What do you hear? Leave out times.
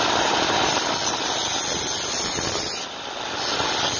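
Angle grinder with a cutting disc cutting through a TV board's thin metal I/O bracket. It starts suddenly with a steady motor hum.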